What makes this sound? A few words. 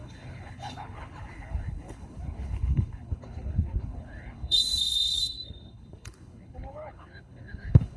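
penalty kick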